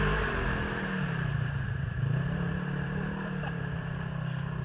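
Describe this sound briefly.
Side-by-side UTV engine revving hard as its tyres spin through mud.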